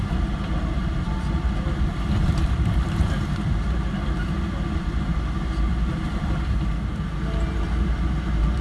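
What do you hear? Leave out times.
Cabin noise of a Boeing 777-300 taxiing after landing, heard from a window seat.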